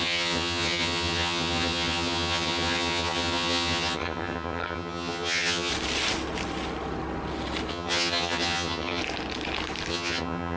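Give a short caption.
Ground meat frying in a ceramic pan, a wooden spatula knocking against the pan as it is stirred.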